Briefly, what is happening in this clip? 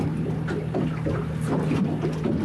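Boat sitting on the water, with small waves knocking and splashing irregularly against its hull.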